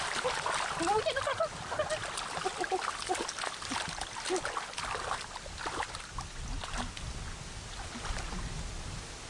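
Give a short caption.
Hands splashing and sloshing in shallow muddy stream water while groping for fish.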